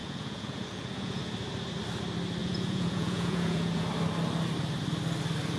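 A motor engine running steadily with a low drone, growing louder about two seconds in, over a constant high-pitched hum.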